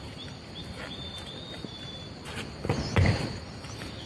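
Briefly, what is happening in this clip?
Steady high-pitched insect chorus of crickets or cicadas.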